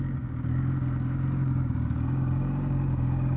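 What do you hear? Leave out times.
Kawasaki Z1R Turbo's turbocharged inline four running through a hand-made stainless steel exhaust: first steady under way.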